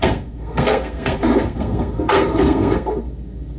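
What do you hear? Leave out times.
A string of knocks and clatters from things being handled at a kitchen counter, with bursts of rustling and scraping in between.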